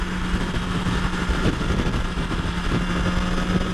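BMW S1000XR's inline-four engine running at a steady freeway cruise, one even drone that holds its pitch, under a heavy rush of wind and road noise.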